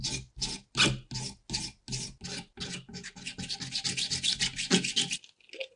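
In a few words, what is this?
hand sanding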